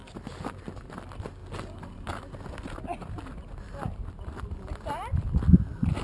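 Footsteps on a gravel path, a quick, uneven run of thuds that grows loudest near the end, with voices of people talking nearby.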